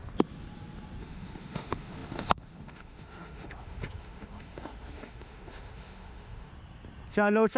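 Steady low rumble of open air on a helmet camera's microphone, with a few sharp clicks in the first three seconds; near the end a man shouts loudly.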